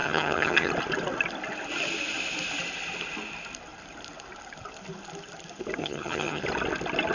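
Scuba diver's breathing heard underwater through the camera housing: a loud bubbling rush of exhaled air, a hiss of inhalation through the regulator about one and a half seconds in, then bubbling again near the end.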